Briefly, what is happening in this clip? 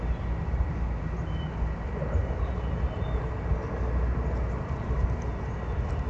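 Steady low outdoor rumble with a few faint, short high bird chirps over it.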